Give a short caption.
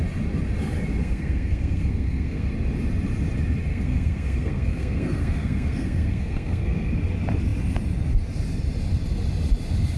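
Freight train cars rolling past at close range as the train gets under way again after a stop: a steady rumble of steel wheels on rail.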